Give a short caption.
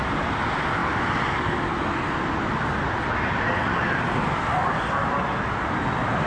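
Steady traffic noise from the multi-lane road beside the platform.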